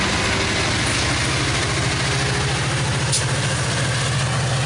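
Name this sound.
diesel locomotive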